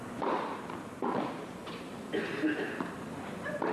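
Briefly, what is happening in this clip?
Tennis ball struck by rackets during a rally.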